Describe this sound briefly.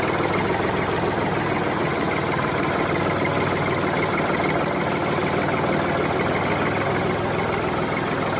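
A motor running steadily, one continuous even drone with no pauses or changes in speed.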